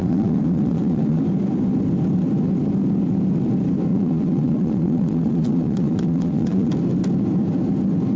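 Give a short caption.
Jet airliner cabin noise during taxi: the engines' steady low hum with a faint high whine, even in loudness throughout.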